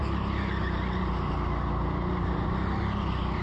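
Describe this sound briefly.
Go-kart heard from on board while lapping at speed: its motor runs steadily under power, with short tyre squeals and scrabbling on the slick indoor track floor that recur through the corners.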